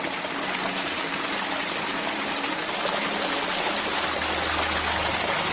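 A small creek running and splashing over granite boulders, spilling through a narrow gap into foaming white water; a steady rush of water that grows a little louder about halfway through.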